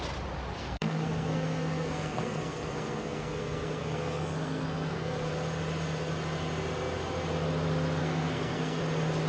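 Diesel engine of a Doosan wheeled excavator running steadily as it digs and loads a dump truck, a low engine hum. There is a short break about half a second in, after which the hum carries on.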